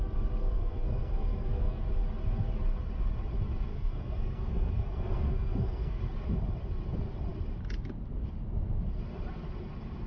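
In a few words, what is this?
train horn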